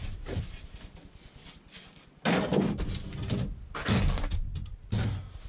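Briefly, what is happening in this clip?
A large OSB sheathing panel being handled and turned around inside a van's metal cargo area: irregular thumps and scrapes.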